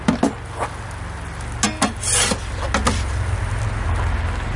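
A few light knocks and clatters as the metal door of an Ooni Fyra pizza oven is taken off and a pizza is slid out on a peel, with a short scrape about two seconds in. A low steady rumble runs underneath.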